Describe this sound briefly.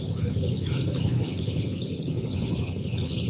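Insects and birds chirping steadily in the open-air riverside background, over a constant low hum.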